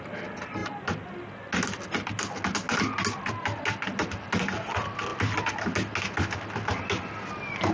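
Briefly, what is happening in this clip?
Typing on a computer keyboard: an uneven run of keystrokes.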